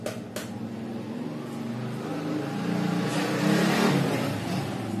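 Three light taps of a metal spoon cracking an eggshell at the start, then a motor vehicle passing by, swelling to its loudest about four seconds in and fading.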